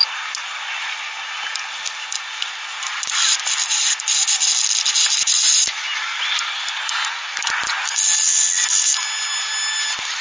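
Small metal hand-plane parts being handled and cleaned: scattered light clicks and taps, with two longer hissing bursts, one of about two and a half seconds a third of the way in and a shorter one near the end.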